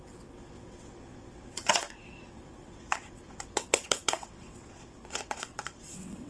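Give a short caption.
Hard plastic doll accessories clicking and tapping as they are handled and set down, with a small plastic toy handbag being opened and snapped shut. Sharp clicks in irregular clusters.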